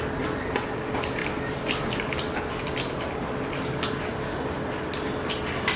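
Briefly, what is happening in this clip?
Two people eating misal pav with their hands: chewing, soft bread rolls torn apart, and scattered short clicks and clinks against steel plates.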